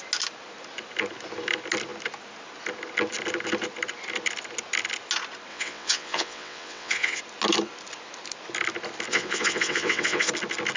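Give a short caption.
Metal hand tools and copper cable ring terminals clinking and clicking against a car battery's terminals as heavy cables are fitted, with several sharper knocks.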